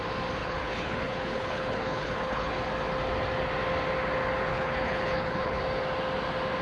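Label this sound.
jet aircraft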